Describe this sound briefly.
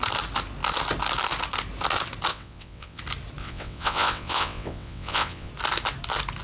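Plastic puzzle cube being turned rapidly by hand: irregular clicking and scraping of the layers in quick flurries with short pauses.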